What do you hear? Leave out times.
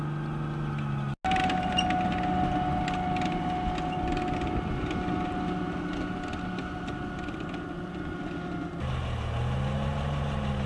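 Diesel engines of tracked M113-type armored vehicles running at a steady low speed.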